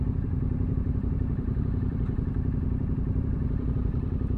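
Yamaha 689 cc parallel-twin motorcycle engine running steadily under way on the road.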